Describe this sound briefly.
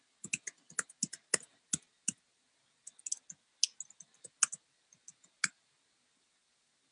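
Typing on a computer keyboard: faint, irregular key clicks in two short runs.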